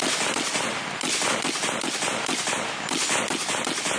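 1874 British Armstrong Gatling gun firing a continuous string of shots, about three a second and unevenly spaced, with the reports echoing between them.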